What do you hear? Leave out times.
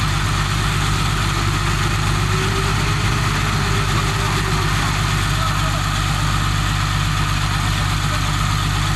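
Diesel engine of heavy construction machinery running steadily at an even speed, a deep constant hum with no revving.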